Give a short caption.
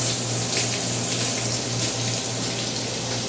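Chopped aromatics frying in hot oil in a large aluminium pot: a steady sizzle with small crackles, over a low steady hum.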